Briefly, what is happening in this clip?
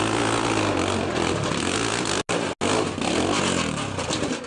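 Modified hill-climb motorcycle engine running at a steady pitch.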